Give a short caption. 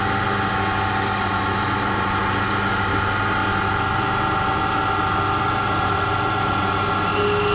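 Comec valve refacing machine running steadily, its grinding stone refacing an exhaust valve.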